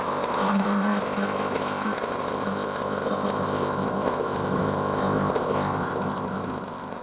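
RC Sbach model airplane's engine running on the ground with its propeller spinning, steady at first, then its pitch rising and falling several times as the throttle is worked. The sound fades out near the end.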